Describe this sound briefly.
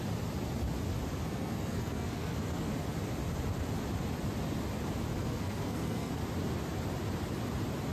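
Waterfall pouring into a pool: a steady, even rush of falling water.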